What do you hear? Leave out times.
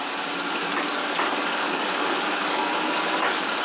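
Gear-and-chain machinery running.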